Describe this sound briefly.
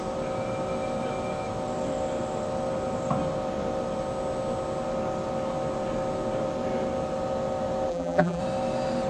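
Steady hum of production-line machinery, holding several fixed tones, broken by a few sharp clicks and knocks.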